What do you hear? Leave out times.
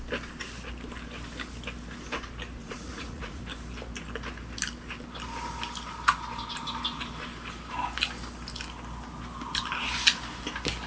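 Close-miked chewing of a chicken sandwich: scattered soft, wet mouth clicks and small crunches, all quiet.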